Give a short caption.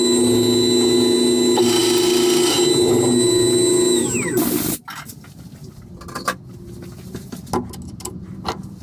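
Myford Super 7 metal lathe running with a steady whine.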